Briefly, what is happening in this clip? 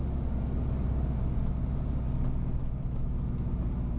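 Camper van driving, heard from inside the cab: a steady low engine hum with road noise.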